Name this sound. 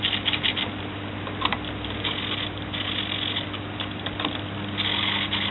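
servo motor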